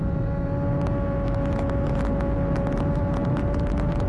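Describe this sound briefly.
Triumph Street Triple 675's three-cylinder engine running hard at highway speed, heard from on board the bike with heavy wind rumble on the microphone.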